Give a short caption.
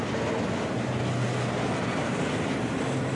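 Double-stack intermodal freight cars rolling past on steel rails.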